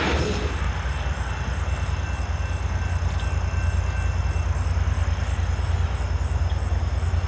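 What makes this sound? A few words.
diesel locomotive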